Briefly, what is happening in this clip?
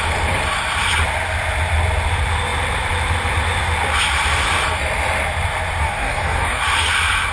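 Wind rushing over a helmet-mounted camera's microphone during a parachute canopy descent.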